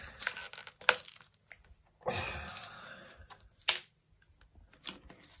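Plastic base plate of a Bowers & Wilkins Zeppelin Air speaker being prised off against adhesive: a few sharp cracks as the glue lets go, with a rough scraping stretch of about a second in the middle.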